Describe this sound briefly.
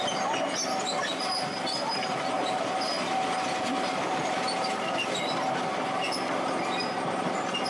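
A 7¼-inch gauge miniature railway train running along the track: steady wheel-and-rail running noise with a steady whine.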